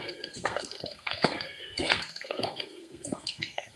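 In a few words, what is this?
footsteps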